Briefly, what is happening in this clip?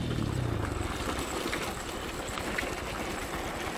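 Trail motorcycle engine dropping in revs.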